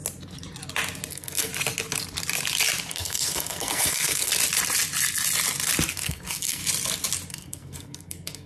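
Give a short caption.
Plastic packaging of a new tablet case crinkling and tearing as it is pulled off by hand, in two long stretches, with scattered clicks and taps.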